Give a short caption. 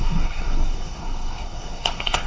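Scattered keystrokes on a computer keyboard, a few at a time with pauses, as a line of code is cut and pasted in an editor.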